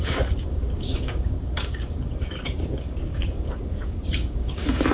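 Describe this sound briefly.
Close-miked biting and chewing of boiled corn on the cob: short crisp crunches as kernels are bitten off the cob, with wet chewing in between.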